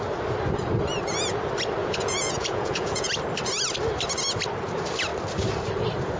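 A Weimaraner whining in a series of short, high, wavering squeals, excited during ball play.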